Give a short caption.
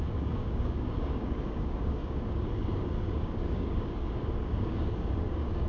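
Steady road noise heard inside a car's cabin at highway speed: a low, even rumble of tyres and engine.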